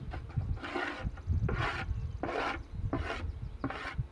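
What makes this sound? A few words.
scraping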